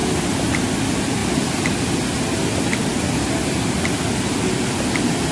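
Brown floodwater rushing over a small weir in a swollen river: a steady, even roar of white water. Faint short high ticks come about once a second over it.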